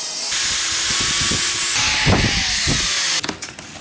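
Angle grinder grinding the end of a steel pipe: a steady, loud high hiss that stops a little under three and a half seconds in, followed by a few light clicks.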